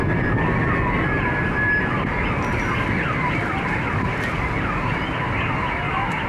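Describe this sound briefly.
Car alarm sounding.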